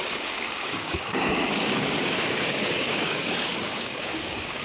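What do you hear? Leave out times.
Small ocean waves washing into a narrow rocky inlet, swirling over rocks and sand and draining back.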